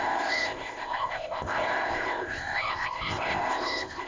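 Maasai women singing together in a loud group chant, many voices at once, with high calls that rise and fall above the singing.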